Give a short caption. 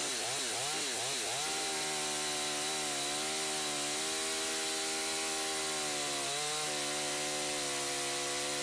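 Holzfforma G388 two-stroke chainsaw held at full throttle, cutting through a log.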